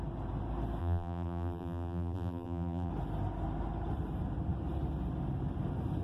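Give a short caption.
Truck engine running steadily as the vehicle rolls slowly, heard from inside the cab.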